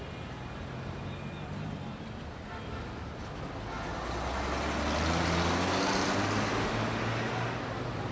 Shaheed Minar, Maidan, Esplanade, Kolkata, West Bengal, Inde - Calcutta - Nehru road
Calcutta - Près de Nehru road
Ambiance urbaine